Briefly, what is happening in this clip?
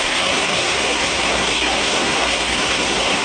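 Small cascade of water pouring in a thin sheet over a mossy stone ledge and splashing onto a stone slab below: a steady, unbroken rush of falling water.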